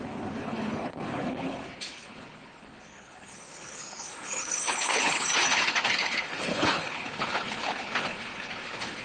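Automated side-loader garbage truck (DaDee Scorpion ASL): the truck's engine runs steadily at first. Then, from about four and a half seconds in, its automated arm grabs and lifts a wheeled trash cart with hissing and a run of clanks and knocks.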